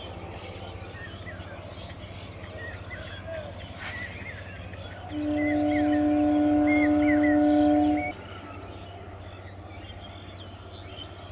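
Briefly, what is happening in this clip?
Outdoor ambience of birds chirping over a steady high insect drone.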